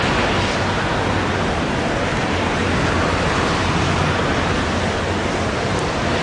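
Distant jet engine roar of an Airbus A330 airliner landing on a wet runway: a steady, even rushing noise with no clear whine.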